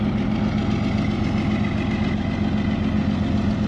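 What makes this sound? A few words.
diesel locomotive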